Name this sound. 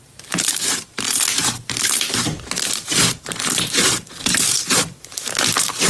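slime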